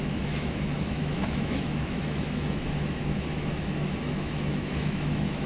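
LG front-loading washing machine starting a Gentle Care test cycle, a steady hum with a hiss underneath.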